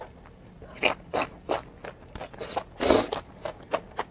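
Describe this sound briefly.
Chewing and slurping of enoki mushrooms in spicy chilli sauce: many quick wet mouth clicks and smacks, with several louder bursts spread through.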